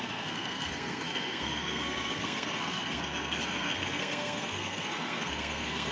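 Handheld gas torch burning with a steady rush, its flame played directly on the food to sear it.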